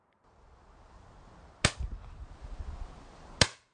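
Two shotgun shots from an over-and-under shotgun fired at a clay target, about a second and three quarters apart, the second ringing on briefly. A low rumble runs under and between the shots.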